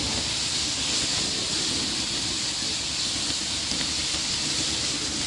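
Steady faint hiss of background room tone, with a brief soft rustle right at the start.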